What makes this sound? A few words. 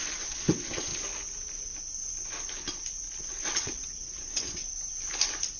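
plastic bag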